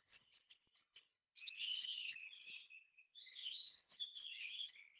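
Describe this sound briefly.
Kemade songbird giving sharp, rapid 'cit' chirps: quick runs of short, high, down-slurred notes broken by brief pauses.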